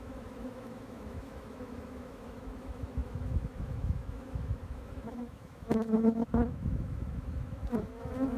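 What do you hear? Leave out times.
A honey bee swarm buzzing, a steady dense hum of many bees, with single bees now and then flying close past with a wavering, shifting pitch. The swarm has been stirred up and many bees are in the air.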